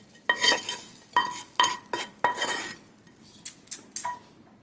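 Wooden spatula scraping and knocking against a frying pan as the last of the cooked filling is scraped out onto a plate: a run of scrapes and clinks, each ringing briefly, then a louder knock at the end.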